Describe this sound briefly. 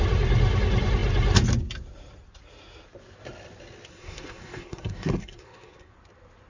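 Starter cranking a 1978 Chevrolet truck's 350 small-block V8 on a cold start after months of sitting.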